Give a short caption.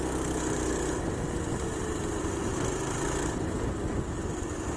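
Go-kart's small single-cylinder petrol engine running under load, driving through a torque converter.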